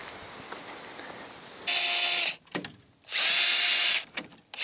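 Cordless drill spinning a wire-tie twister to tie rebar to the form braces: three short full-speed runs, each about a second or less, starting about two seconds in, with the last one still running at the end.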